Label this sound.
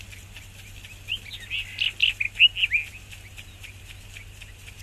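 bird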